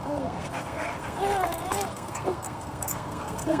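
A large dog whining in a few short, high-pitched whimpers that rise and fall, during play.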